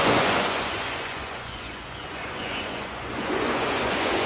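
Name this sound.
ocean waves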